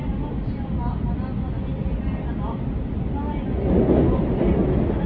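Running noise of a JR Central Chuo Main Line commuter train heard from inside the carriage: a steady rumble of wheels on rails that swells louder for about a second and a half, starting about three and a half seconds in.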